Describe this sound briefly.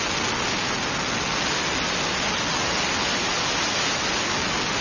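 Loud, steady wind rush over the microphone of a motorcycle riding at about 160 km/h, an even hiss with no engine note standing out.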